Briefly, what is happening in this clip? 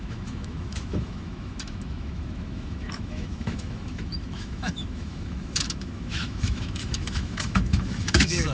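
Steady low rumble aboard a fishing boat at sea, with scattered sharp clicks and faint voices in the background.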